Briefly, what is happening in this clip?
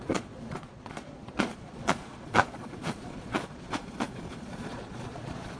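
Footsteps crunching through dry leaf litter and twigs on the forest floor.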